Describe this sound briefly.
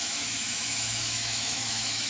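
Sheep-shearing handpiece running steadily as it clips the fleece off a sheep: a constant low hum with a hiss over it.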